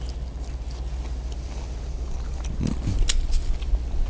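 A person chewing a freshly fried horse mackerel, with a few faint sharp clicks and a brief low murmur about three seconds in, over a steady low rumble.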